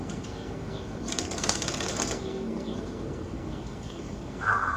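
Bird wings flapping fast for about a second: a zebra dove fluttering in its hanging cage as the cage is taken down. Near the end a loud, rapidly pulsing call starts up.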